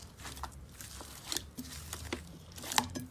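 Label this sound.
slime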